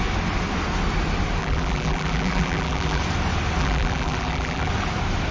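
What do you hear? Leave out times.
Steady low rumble of wind and tyre noise while riding a Lectric XP e-bike on the road.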